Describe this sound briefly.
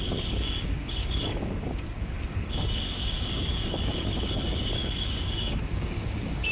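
Road rumble and wind buffeting the microphone from a moving vehicle, broken by high-pitched vehicle horn blasts.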